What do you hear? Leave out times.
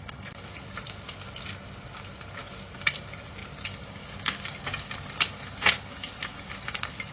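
Eggs frying in hot oil in a pan: a steady sizzle with frequent crackling pops of spitting oil.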